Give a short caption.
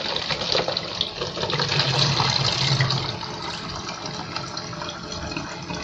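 Water poured into a plastic bottle, filling it to about half.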